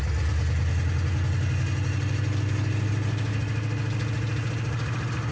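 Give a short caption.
1986 Ford F150's engine running through open headers, heard from inside the cab while driving.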